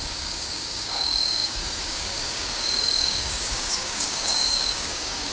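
Insect calling in high, steady-pitched trills about half a second long, repeated about every one and a half seconds, over faint outdoor background noise. A few quick high chirps come about three and a half seconds in.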